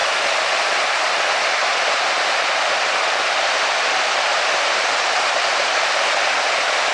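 Waterfall rushing: a steady, even hiss of falling water, strong in the middle and upper range with little bass.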